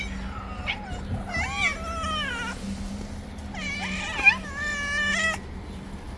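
Hungry stray cats meowing for food: a faint short call, then two long, drawn-out meows that bend up and down in pitch, the second starting about four seconds in and the louder of the two.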